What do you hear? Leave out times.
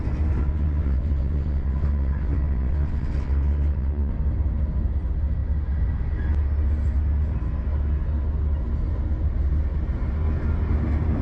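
Freight train cars (tank cars, boxcars and covered hoppers of a CN manifest train) rolling past close by: a steady, loud rumble of steel wheels on the rails.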